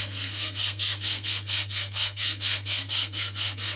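Sanding block rubbed back and forth along the edge of a foam model-plane fuselage, about four quick strokes a second, stopping near the end. The foam is being sanded down where it stands proud of the finished level.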